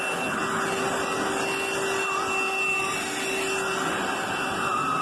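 Bissell Pet Hair Eraser cordless handheld vacuum running steadily as its nozzle is worked over a fabric sofa cushion to pick up cat hair: a constant motor hum and airflow rush.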